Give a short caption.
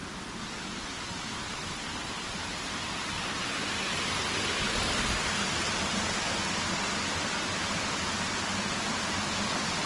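Creek water rushing and splashing over sandstone ledges and small cascades at the top of a waterfall.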